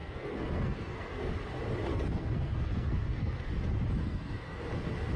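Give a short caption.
Passenger express coaches running along the track, heard from an open coach doorway: a continuous rumble of wheels on rail.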